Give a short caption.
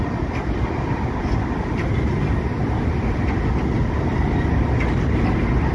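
A New York City subway train of R46 cars pulls into an elevated station and brakes to a stop. It grows steadily louder as it approaches, with its steel wheels clicking over the rail joints and brief wheel and brake squeals as it slows.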